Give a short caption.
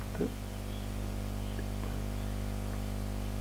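A steady low electrical hum.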